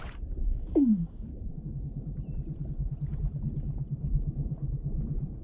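A seal calling underwater: one falling glide about half a second in, then a long, rapid train of low pulses, about eight a second, that stops shortly before the end.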